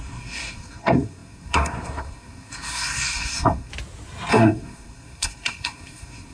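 A cooking pan being handled and set down: a few knocks and scraping rubs, the loudest knock about a second in, then a few light clicks near the end.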